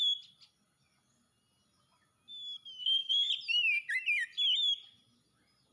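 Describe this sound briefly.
Male oriental magpie-robin singing.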